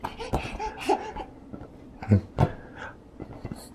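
A toddler babbling in short, quiet bursts, with a few brief soft knocks in between.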